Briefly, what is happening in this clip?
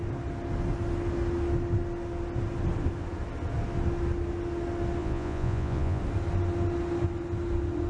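Wuppertal Schwebebahn suspension railway car running along its overhead rail, heard from inside the driver's cab: a steady low rumble with a constant hum over it.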